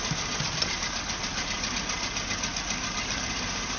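Mercury 25 outboard engine running steadily on a test run with its lower unit submerged in a drum of water, with one brief click about a second in.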